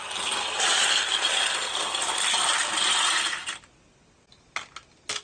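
Nine Micro Drifters ball-bearing toy cars clatter and rattle together down a plastic gravity track for about four seconds before stopping. A few sharp clicks follow near the end.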